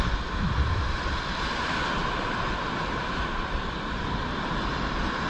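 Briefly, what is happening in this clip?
Whitewater rapids rushing and splashing close around a kayak, with paddle strokes throwing water onto the camera and low buffeting thumps.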